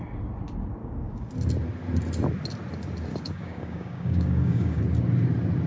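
Light metallic clinking of small metal parts and tools being handled during engine assembly, then a steady low mechanical hum from a little past the middle onward.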